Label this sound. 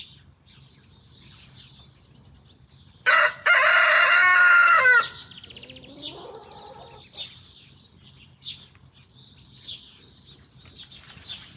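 rooster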